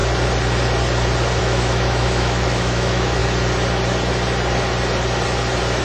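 Steady background hiss with a low electrical hum under it, unchanging throughout, with no distinct handling sounds: the noise floor of an old analogue videotape recording.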